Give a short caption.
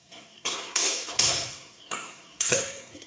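A cooking pan being handled on a steel gas stove: a quick run of about seven sharp metal clanks and knocks, some ringing briefly.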